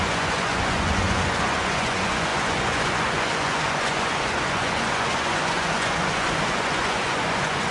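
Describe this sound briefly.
Steady rain falling in an even hiss.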